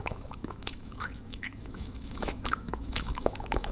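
Close-miked wet mouth and tongue sounds: irregular tongue clicks, lip smacks and pops, several a second, with no words.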